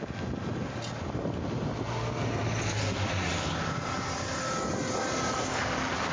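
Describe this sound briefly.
Road traffic going by on a highway.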